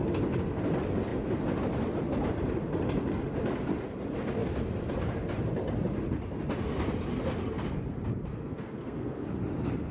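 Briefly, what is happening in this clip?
An R68-series New York City subway train pulling out of the station.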